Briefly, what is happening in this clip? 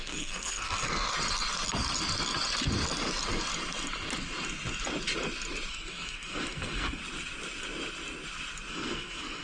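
Fishing reel being worked.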